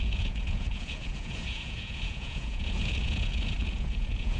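Wind buffeting the microphone with a heavy low rumble that swells about three seconds in, over the steady rush of surf breaking and washing across a rocky reef.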